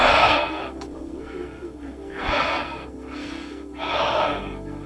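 A person taking three deep, heavy breaths about a second and a half apart, the first the loudest, while standing barefoot on a bed of nails.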